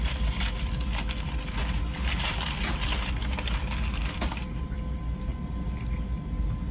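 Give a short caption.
Amtrak Acela electric train running along the track, heard from inside a passenger car: a steady low rumble with a faint steady hum and a clattering hiss of wheels on rail.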